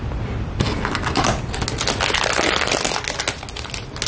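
Foil wrapper of a hockey card pack crinkling as it is torn open and handled, a dense run of crackles starting about a second in.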